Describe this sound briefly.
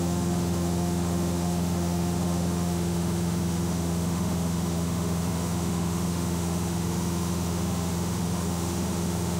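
Cessna 172's piston engine and propeller droning steadily in cruise, heard inside the cabin, over a steady hiss of rushing air.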